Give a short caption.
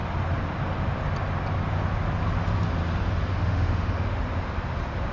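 A steady low mechanical rumble and hum.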